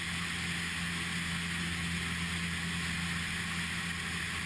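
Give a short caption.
Cessna 172RG Cutlass's four-cylinder Lycoming engine and propeller droning steadily in flight, with heavy wind rush over the tail-mounted camera's microphone.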